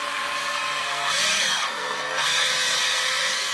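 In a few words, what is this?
power drill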